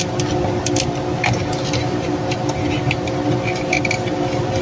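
A few faint, scattered clicks and taps of hard plastic as the handlebars of a toy motorcycle are worked onto its front end, which they don't go on well; the sharpest click comes about a second in. A faint steady hum underneath.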